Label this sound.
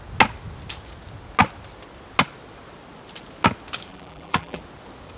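wood chopping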